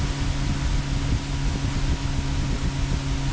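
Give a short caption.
A fishing boat's motor runs steadily under way, with a rush of wind and water.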